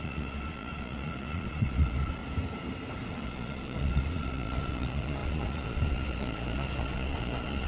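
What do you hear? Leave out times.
Great Northern Class 717 electric multiple unit approaching and pulling into the platform, growing steadily louder, with a steady high whine over the rumble of the wheels.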